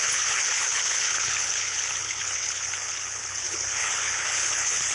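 Chopped garlic frying in hot oil in an iron kadai: a steady sizzle that starts suddenly as the garlic goes in and slowly eases.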